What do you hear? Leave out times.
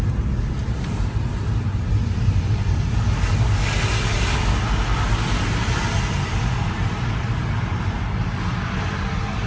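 Car driving along, heard from inside the cabin: a steady low engine and road rumble.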